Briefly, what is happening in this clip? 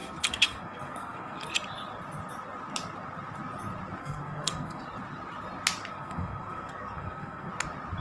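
Scattered clicks and light taps of a rugged phone case being handled on a phone.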